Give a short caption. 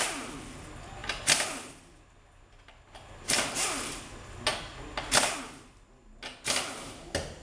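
Air ratchet run in several short bursts, spinning out bolts on the valve-body side of a Turbo Hydra-Matic 350 transmission case.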